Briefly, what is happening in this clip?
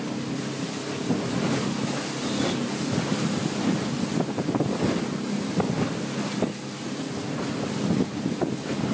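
Speedboat engine running steadily at speed, with water rushing past the hull and wind buffeting the microphone. Frequent short knocks come through the whole time.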